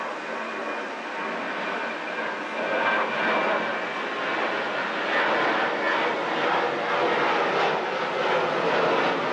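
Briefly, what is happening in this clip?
Jet engines of a Ryanair Boeing 737-800 climbing out after takeoff, growing steadily louder as it comes overhead.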